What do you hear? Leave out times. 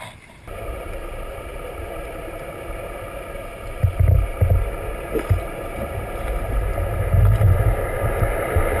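Muffled underwater sound as a camera is plunged into the sea beside a boat: a steady hum with several fixed tones from the boat's machinery carried through the water, with low thumps and gurgles of water buffeting the housing.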